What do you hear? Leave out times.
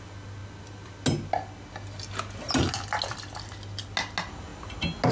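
Ladle knocking and clinking against the side of a stainless steel pot as chicken soup is scooped out, with broth dripping and splashing back into the pot.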